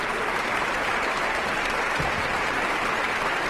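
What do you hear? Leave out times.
Audience applauding steadily.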